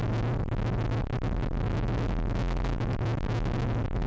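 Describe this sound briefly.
A vehicle running down a rough dirt track, heard from a camera mounted on board: a steady low engine hum under constant rattling and knocks from the bumpy ground. It is very loud, close to the recording's maximum level throughout.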